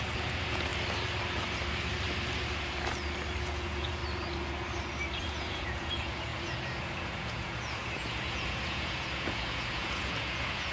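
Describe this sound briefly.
A large murmuration flock of small birds calling all at once, a dense constant chatter that swells and eases.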